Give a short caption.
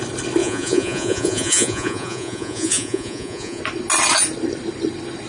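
Curry boiling in a covered pan on high heat: a steady bubbling under the lid, with a faint low hum and scattered sharp clicks and pops.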